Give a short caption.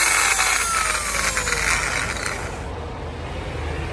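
Corded electric drill running with its bit boring into a bamboo stick.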